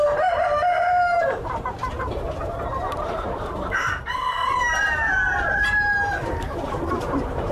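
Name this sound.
chicken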